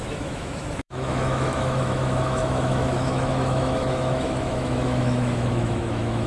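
Yamaha outboard motor on an inflatable boat running at speed with a steady engine drone over the rush of the river. The sound cuts out for an instant about half a second in, and the engine note drops near the end.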